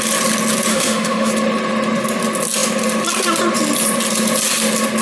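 Thin plastic wrapping and disposable gloves crinkling and rustling in short irregular bursts as cheese slices are unwrapped and laid out by hand, over a steady low hum.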